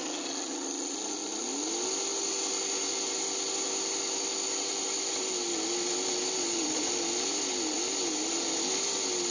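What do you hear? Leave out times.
Washing machine motor driving a homemade chainsaw bar and chain from a speed controller.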